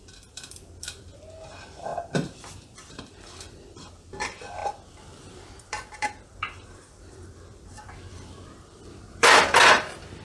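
Utensils knocking and clinking against a stainless steel plate, with scattered light knocks. Near the end come two loud metal clatters about half a second apart.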